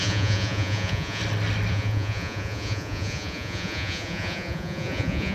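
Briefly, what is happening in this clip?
Single-engine high-wing light aircraft flying low overhead.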